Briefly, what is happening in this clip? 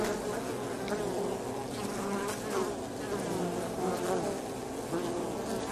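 Buzzing of Polybia occidentalis paper wasps around their nest: several overlapping wing tones that waver up and down in pitch as the wasps come and go.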